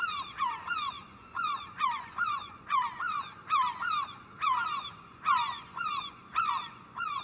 Arcole Brindeau, Le Havre, France - The gulls
We are staying here since a few time. Some gulls are very angry because the trash is not accessible. Birds complain.